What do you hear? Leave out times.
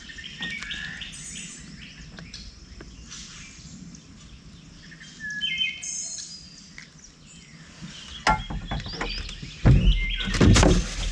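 Songbirds chirping and calling repeatedly.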